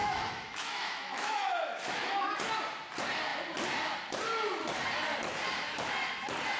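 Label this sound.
ring apron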